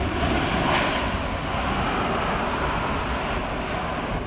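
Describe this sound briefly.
Boeing 737-800's CFM56-7B jet engines during touchdown and roll-out on a wet runway.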